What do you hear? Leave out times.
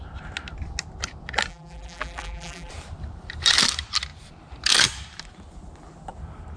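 Irregular crunching of dry leaves and twigs underfoot.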